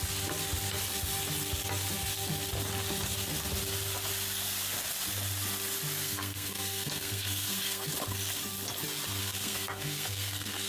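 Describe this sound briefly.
Vegetables sizzling as they fry in oil in a stainless steel pot, with a wooden spatula stirring and clicking against the pot.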